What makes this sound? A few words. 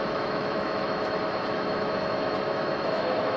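lathe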